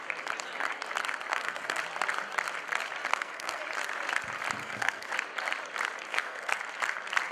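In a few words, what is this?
applause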